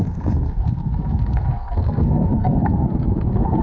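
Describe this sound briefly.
Muffled underwater rushing and bubbling picked up by a submerged action camera as a diver moves along a reef, with scattered clicks and knocks and a faint steady whine underneath.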